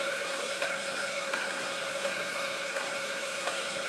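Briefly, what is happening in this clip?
A small machine running steadily: a constant whirr with a held hum and faint, rapid ticking throughout.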